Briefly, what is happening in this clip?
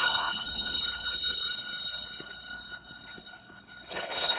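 Rotary desk telephone's bell ringing for an incoming call.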